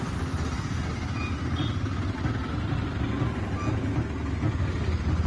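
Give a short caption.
Vehicle engine running steadily, a low drone that is the loudest sound throughout.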